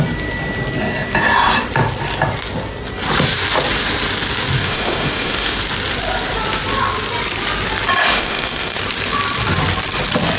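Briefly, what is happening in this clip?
Mawi (Moroccan water bread) frying in oil in a nonstick pan, sizzling steadily.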